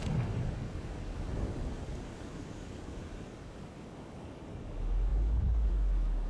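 Sea surf with wind blowing across the microphone, with a brief splash just after the start. About five seconds in, a heavy low rumble of wind buffeting the microphone takes over, the loudest sound, and cuts off abruptly at the end.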